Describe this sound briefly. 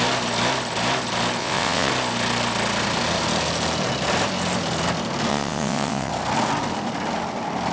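Hornet HE125 125cc gasoline engine of a large radio-controlled Carbon Cub model plane running.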